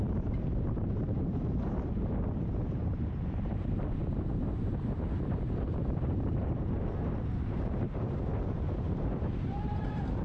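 Loud, steady wind buffeting the microphone of a bicycle camera at racing speed. A short high-pitched call sounds near the end.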